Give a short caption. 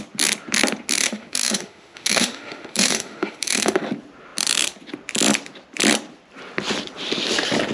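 BOA lacing dial on a snowboard boot being turned by hand.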